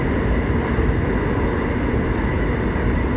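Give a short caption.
Gyeonggang Line electric multiple unit running at speed: a steady, loud rumble of wheels on rail with a faint steady whine above it.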